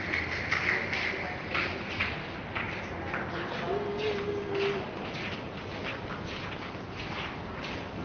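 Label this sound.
footsteps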